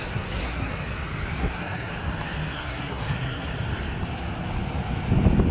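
Boeing 737-800's CFM56 jet engines running as the airliner begins its takeoff roll. A steady rumble and roar that grows louder near the end.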